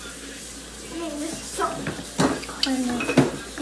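A spoon stirring liquid jello in a plastic mixing bowl, with a couple of sharp clicks of the spoon against the bowl, one about halfway through and one near the end.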